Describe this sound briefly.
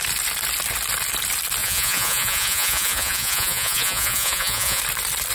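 Chopped green and red peppers sizzling steadily as they fry in a black iron pan over a wood fire.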